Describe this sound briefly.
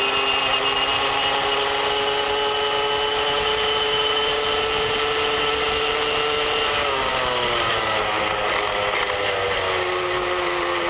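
Moped engine running at speed, its pitch falling and rising as the throttle is eased and opened again, with a steady hiss of wind and road underneath.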